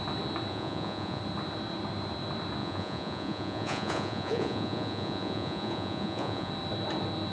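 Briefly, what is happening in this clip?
Gas-fired glory hole running steadily: the burner and its blower give an even noise with a constant high whine. A few light clicks come from the blowpipe being turned on its rest.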